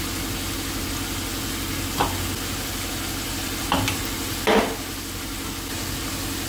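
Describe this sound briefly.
Potato sticks deep-frying in hot oil in a skillet: a steady sizzle.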